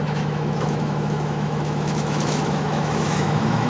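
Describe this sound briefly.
Pramac GSW560V silenced diesel generator sets running with a steady low hum.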